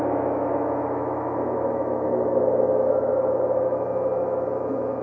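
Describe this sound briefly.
Rimless flat gongs played together in a dense, howling wash of many overlapping tones.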